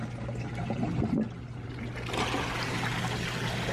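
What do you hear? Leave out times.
Bullfrog Spa M9 hot tub jets switching on.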